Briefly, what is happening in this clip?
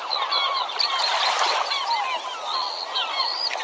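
A large flock of birds calling: many short, overlapping calls rising and falling in pitch, goose- or duck-like.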